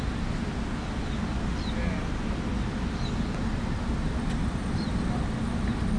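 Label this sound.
street vent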